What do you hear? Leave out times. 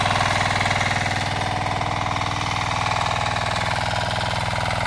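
Diesel power weeder's engine running steadily as its rotary tines churn the soil.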